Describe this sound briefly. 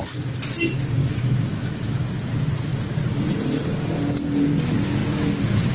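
Rustling and crackling of a black plastic bag and dry, brittle debris being handled and pulled from an opened tomb niche, over a steady low hum.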